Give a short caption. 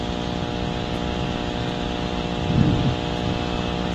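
Steady electrical hum with a faint hiss from a wildlife camera's audio feed.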